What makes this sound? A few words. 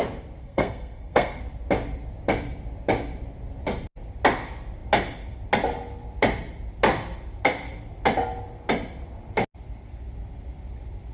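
hammer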